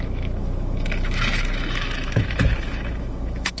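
Sipping a thick iced drink through a straw from a plastic cup: a soft sucking hiss for a couple of seconds. A few low knocks and a sharp click come near the end. A steady low hum of the car cabin runs underneath.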